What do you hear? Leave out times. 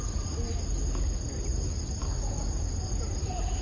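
Steady high-pitched drone of insects.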